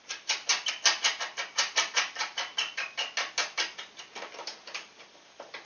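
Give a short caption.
A woodworking clamp being tightened on a cabinet panel.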